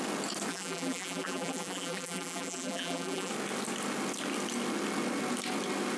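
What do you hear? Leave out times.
A man chewing a mouthful of nasi uduk eaten by hand, with many small wet mouth clicks, over a steady low hum.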